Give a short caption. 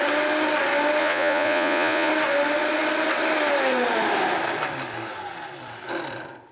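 Vitamix blender running, blending soaked cashews and water into a thick cream; noisy.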